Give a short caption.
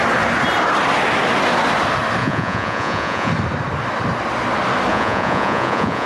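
The diesel engine of a 1987 Ikarus 280.27 articulated bus pulling away and accelerating, its engine note rising and falling in pitch, mixed with the steady noise of passing road traffic.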